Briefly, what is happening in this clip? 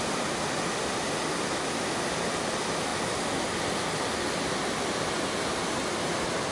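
Waterfall sliding and cascading down a broad, sloping, layered rock face: a steady, unbroken rush of falling water.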